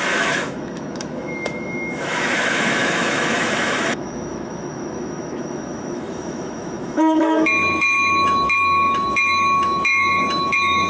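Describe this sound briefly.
Railway sounds: two short bursts of hiss.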